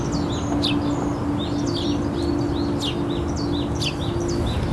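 Several small birds chirping outdoors, short quick high notes repeating throughout, over a faint steady hum that stops shortly before the end.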